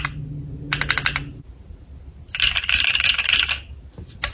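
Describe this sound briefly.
Typing on a Bakeneko60 60% mechanical keyboard: short runs of keystrokes broken by brief pauses, with a few fast flurries. The case is heard stock and with dampening mods (shelf liner, taped case) that are meant to cut its case ping while keeping the bounce.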